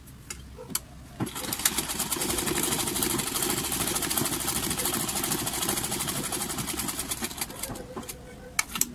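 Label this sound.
sewing machine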